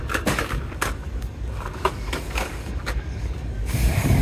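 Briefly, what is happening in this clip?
Scattered clicks and clacks of blister-packed die-cast toy cars being handled on metal store pegs and in a cardboard box.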